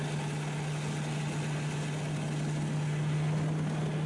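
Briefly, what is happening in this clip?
An engine running steadily at a constant speed.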